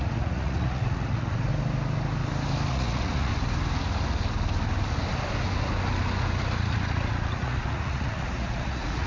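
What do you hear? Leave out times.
Road traffic on a wet street.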